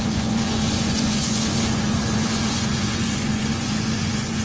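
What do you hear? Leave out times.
A combine harvester running steadily while it threshes soybeans: an even engine drone with a constant low hum, slowly growing quieter, with wind noise on the microphone.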